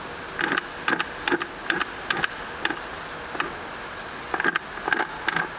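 VW Polo manual gearbox, out of the car, turned by hand on the bench: its shafts and gears give an irregular clicking and knocking, two or three times a second with a short pause midway. The noise is called horrible, and the mechanic suspects the bearings and the differential's ring and pinion.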